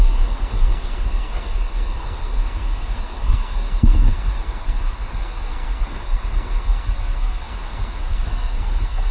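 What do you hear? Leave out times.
Steady wash of running water over a low, uneven rumble.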